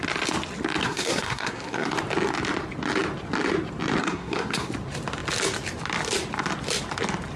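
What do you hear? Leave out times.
Goats biting and chewing dry fodder and straw close up.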